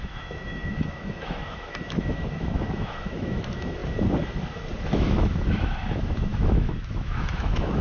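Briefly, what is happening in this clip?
Wind buffeting an action camera's microphone on a moving bicycle, over a steady low road and tyre rumble with frequent knocks from bumps in the pavement.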